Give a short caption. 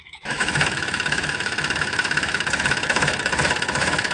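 Sonalika DI 35 RX tractor's diesel engine running hard under load, with the trolley full of sand and the rear wheels dug into loose sand as it tries to pull free.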